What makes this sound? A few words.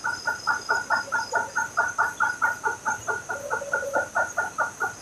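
animal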